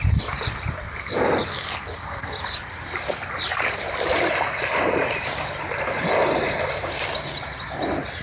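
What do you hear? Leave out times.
Summer countryside ambience: birds chirping over a steady high hiss.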